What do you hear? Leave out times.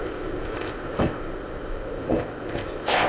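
Chef's knife knocking a few times on a wooden cutting board while an onion half is trimmed.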